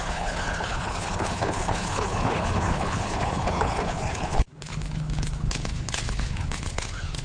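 Steady outdoor noise with a low hum. After a sudden break about four and a half seconds in, a lit firecracker on the ground fizzes and crackles as it throws sparks.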